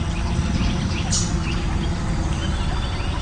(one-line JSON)
{"title": "Crnomelj, Slovenija - At the spring of Lahinja river", "date": "2012-06-28 08:00:00", "description": "river spring, birds and wood sawing", "latitude": "45.51", "longitude": "15.20", "altitude": "146", "timezone": "Europe/Ljubljana"}